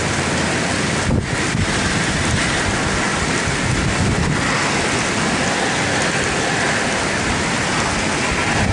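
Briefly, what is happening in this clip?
Steady rain from Hurricane Sandy falling outdoors, an even hiss.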